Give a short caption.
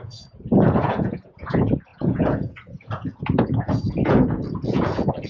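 Water slapping against the side of an aluminium boat hull in irregular thumps and splashes.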